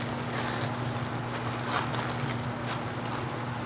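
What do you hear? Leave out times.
Steady hum of an electric blower fan, with a few light clicks and rustles of small tools and a petri dish being handled.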